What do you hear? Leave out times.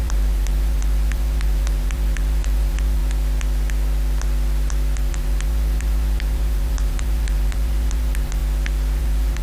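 Fingernails tapping on an LG touch-screen phone's glass while typing a text.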